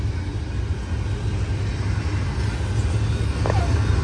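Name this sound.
freight train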